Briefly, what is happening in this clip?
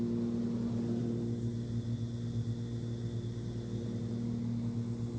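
Cabin drone of a Cessna 340's twin turbocharged piston engines and propellers in flight.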